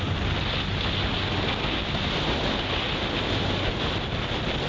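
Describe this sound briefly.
Heavy wind buffeting the microphone of a motorcycle riding at road speed.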